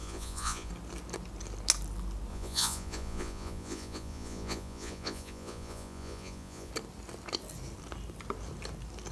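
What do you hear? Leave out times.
A person chewing food close to the microphone, with scattered sharp wet mouth clicks and small crunches.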